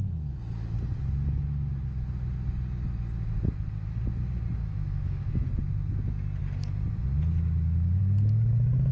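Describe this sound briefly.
An off-road vehicle's engine revving hard on a sand-dune climb.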